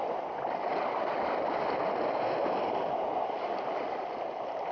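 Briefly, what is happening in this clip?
Sea water surging and washing over the rocks at the water's edge, swelling and ebbing.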